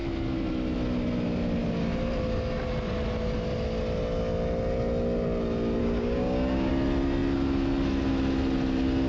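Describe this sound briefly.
Aprilia Tuono V4 Factory's V4 engine at race pace, revving hard.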